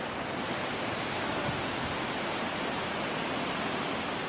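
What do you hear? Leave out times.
Gusty wind rushing through trees and buffeting the microphone as a steady rush.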